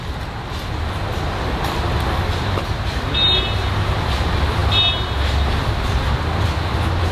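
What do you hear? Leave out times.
Steady low rumble of road traffic.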